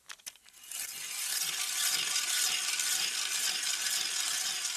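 Ice auger boring through lake ice: a loud, steady grinding scrape that starts about a second in and stops suddenly near the end.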